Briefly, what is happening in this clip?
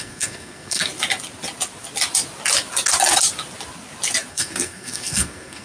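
Foil wrapper of a Topps baseball card pack being torn and peeled open by hand: a run of faint, irregular crinkles and crackles.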